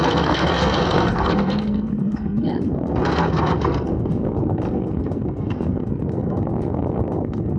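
Anchor windlass on a Jeanneau 50 DS working the chain to dip the mud-clogged anchor back into the sea and wash it clean. The noise stops about one and a half seconds in and comes back briefly a second later, over the steady low sound of the boat's engine running.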